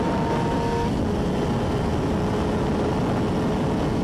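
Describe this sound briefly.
Suzuki GSX-R600's inline-four engine running hard at motorway speed under heavy wind rush.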